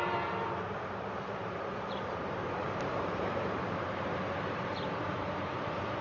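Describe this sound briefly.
Diesel locomotives of a Southern Pacific grain train approaching and rolling onto a steel truss bridge, the rumble growing steadily louder.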